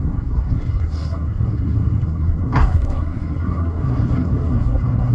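Small boat on open water: a low steady rumble with water trickling around the hull, and one short sharp knock nearly three seconds in.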